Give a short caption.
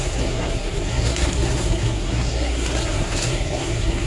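Wet kitchen sponge rubbed and squeezed on a bar of homemade soap and dipped in a tub of water, with faint scratches and dripping, working up lather.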